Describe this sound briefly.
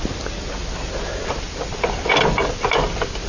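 Light metallic clicks and taps of a bolt and a steel cover being fitted by hand.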